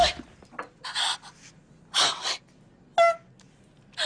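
A man's short, ragged gasping breaths, some with brief strained moans, about one a second: a stabbed man fighting for breath as he dies.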